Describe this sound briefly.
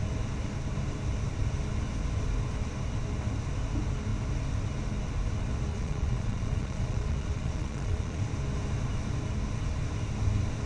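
Claas Jaguar 970 self-propelled forage harvester running under load while chopping standing corn for silage: a steady heavy low rumble of engine and machinery with a faint steady high whine above it.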